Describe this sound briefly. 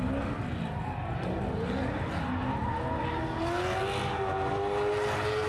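A drift car's engine revving hard, its pitch repeatedly rising and falling as the driver works the throttle through the slides. Its tyres squeal as they spin and smoke.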